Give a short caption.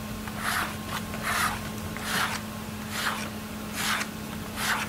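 Wire pin brush with ball-tipped pins stroking through a cat's fur.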